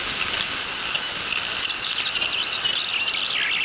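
Electric hand mixer running, its beaters churning thick whipped cream in a stainless steel pot: a steady high-pitched whir with a wavering, chattering edge. The cream is being beaten past stiff peaks until it splits into butter and buttermilk.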